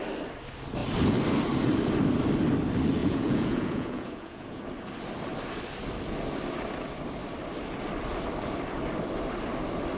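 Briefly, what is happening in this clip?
Snowboard sliding down a groomed run: a steady rushing scrape of the board on the snow.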